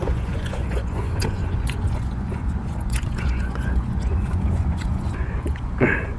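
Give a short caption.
Close crackling and snapping of fresh herb leaves being stripped from their stems by hand, over a steady low rumble.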